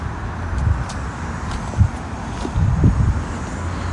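Low, steady vehicle rumble, with a sharp click just after the start and a short thump about two seconds in.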